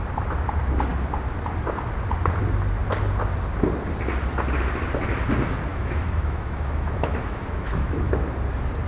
Fireworks and Gunfire, Houston, Texas - Hear comes 2013
Binaural: New Year's Eve in front of my house with my wife, good friend and a few neighbors. I whisper to my friend to watch the time before loosing some fireworks of our own, while the city erupts with explosions.
CA14 omnis > DR 100 MK2
TX, USA